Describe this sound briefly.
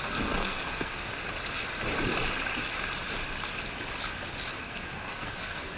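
Rushing river water around a kayak running a choppy riffle, with paddle strokes in the water, muffled through a GoPro waterproof case.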